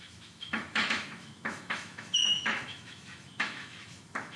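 Chalk writing on a chalkboard: a string of short taps and scratchy strokes as letters are formed, with a brief high squeak from the chalk about halfway through.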